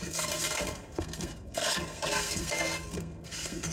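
Crispy air-fried tater tots tipped out of an air fryer basket, tumbling and clattering into a pan of frozen mixed vegetables in several short bursts. A faint low hum runs underneath.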